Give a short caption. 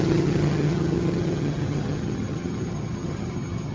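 A motor vehicle passing.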